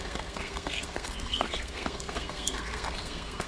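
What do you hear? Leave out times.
A budgerigar colony chirping and chattering, with many short, overlapping calls throughout, over a steady low hum.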